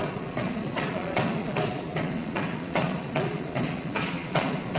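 Wavy-chip snack pellet production machinery running, with a regular knocking about two to three times a second over a continuous mechanical rattle.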